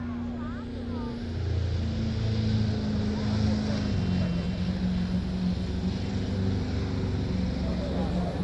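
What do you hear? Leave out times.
Iveco truck's diesel engine pulling a weight sled under full load, its steady note dropping lower in two steps as the load builds.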